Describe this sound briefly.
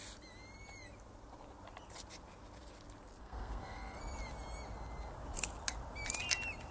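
Birds calling.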